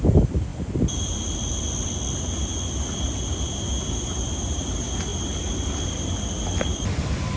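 An insect singing one steady, high-pitched note that starts about a second in, holds for about six seconds and stops abruptly, over a steady low outdoor rumble.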